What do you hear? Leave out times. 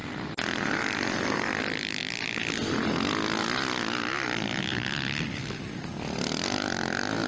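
Motocross dirt bike engines revving hard and falling off as riders jump and corner, the pitch rising and dropping with the throttle. The sound changes abruptly several times.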